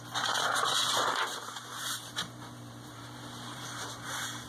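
Paper pages of a picture book being turned and the book handled. A loud rustle lasts about a second near the start, and fainter rustles follow.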